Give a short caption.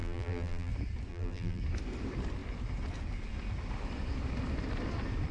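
Wind rushing over a GoPro Hero 9's microphone during a mountain-bike descent, mixed with tyre noise on a dirt and gravel trail and frequent short rattling knocks from the bike over bumps.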